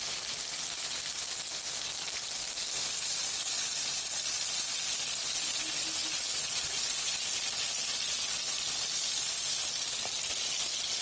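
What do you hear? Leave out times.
Corn-flour-coated whiting fillets sizzling in shallow corn or vegetable oil in a frying pan.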